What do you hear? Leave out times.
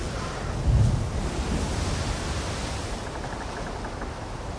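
Ship in a heavy sea: a steady rush of wind and breaking water against the hull.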